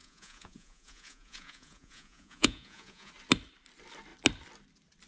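Four sharp, loud blows about a second apart, starting about two and a half seconds in, like a tool striking in steady work. Faint rustling comes before them.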